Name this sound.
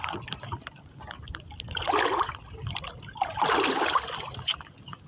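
water splashing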